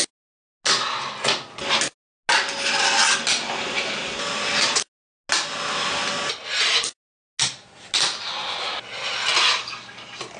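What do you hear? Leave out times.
A fingerboard's small hard wheels rolling on polished granite tiles, with sharp clacks of the deck popping and landing, in short bursts cut apart by moments of total silence.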